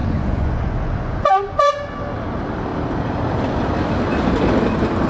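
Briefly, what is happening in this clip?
Heavy truck engines running as lorries drive past.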